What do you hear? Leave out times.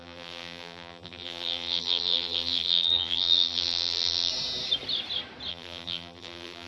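Birds singing outdoors.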